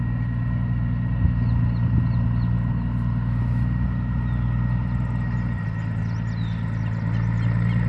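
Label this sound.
truck engine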